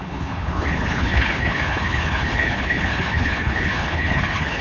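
Train passing close by at speed: the rush of wheels on rail builds over the first second and stays loud, with a steady high ringing tone over the rumble.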